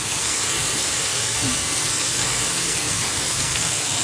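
Shredded cabbage and carrot sizzling in oil in a frying pan, a steady even hiss.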